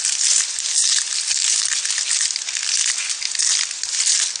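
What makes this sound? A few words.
footsteps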